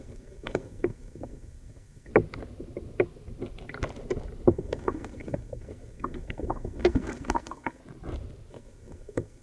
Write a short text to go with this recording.
contact microphone placed between two plastic bottles in half frozen river